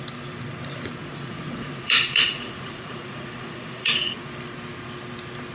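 Metal spoon and fork clinking against a glass plate: three sharp clinks, two close together and a third about two seconds later.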